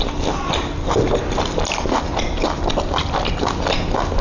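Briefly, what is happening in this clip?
Close-miked crunching and chewing of a fried sesame ball (jian dui), its crisp hollow shell cracking in many sharp crunches one after another.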